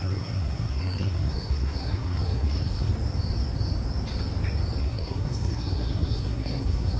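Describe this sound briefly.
Birds chirping and a steady, pulsing insect trill.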